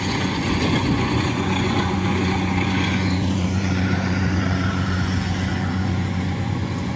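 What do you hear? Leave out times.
Kubota rice combine harvesters running steadily while cutting rice, a continuous low engine hum.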